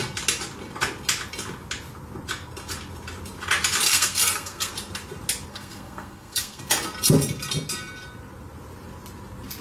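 Metal clinking, scraping and knocking as a steel battery hold-down bracket is handled on top of truck batteries in a sheet-metal battery box, with a busier run of clinks about three and a half seconds in and one louder knock about six and a half seconds in.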